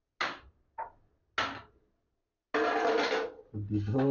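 Glass tumblers set down on a tray with three sharp clinks, about half a second apart. From about three seconds in, a louder, steady sound of another kind takes over.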